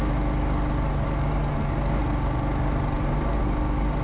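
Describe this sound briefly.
2022 Kawasaki KLR650's single-cylinder engine running at a steady cruise, with road and wind noise from riding a gravel road.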